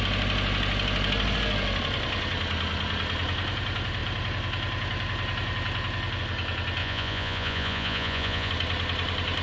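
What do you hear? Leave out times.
Turbocharged Subaru EJ20 flat-four engine running with a steady, fast rhythmic knock, which the owner puts down to worn bearing shells.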